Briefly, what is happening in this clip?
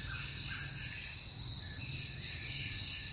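Forest ambience: a steady, high-pitched insect drone throughout.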